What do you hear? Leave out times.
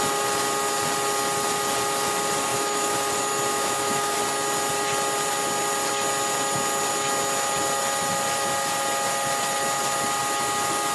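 Simoniz 1800 PSI electric pressure washer running continuously: the hiss of its water jet blasting dirt off concrete, with a steady hum of several fixed tones from the motor and pump.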